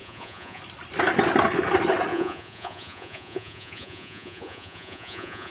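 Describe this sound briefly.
Water splashing and sloshing in a bucket as bird drinking containers are rinsed by hand under a running outdoor tap, with a few sharp knocks of the containers against the bucket.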